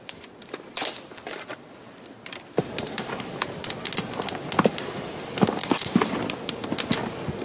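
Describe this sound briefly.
Dry sticks snapping and a small wood campfire crackling with sharp pops.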